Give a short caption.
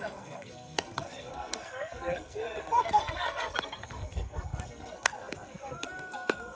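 Pickleball paddles striking a hard plastic ball: sharp pops at irregular intervals through the rallies, over background chatter.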